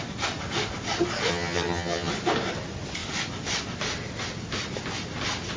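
A person breathing fast and hard in quick, even puffs, about three a second: deliberate hyperventilation done to make herself faint.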